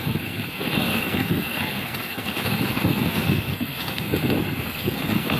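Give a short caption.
Mountain bike riding down a trail: wind buffeting the microphone over the rumble and rattle of the bike on rough ground.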